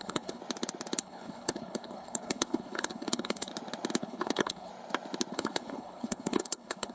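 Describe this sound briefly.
Wooden spatula mashing cooked sweet potato in a glass mixing bowl: rapid, irregular taps and scrapes of the spatula against the glass, with soft squashing of the mash.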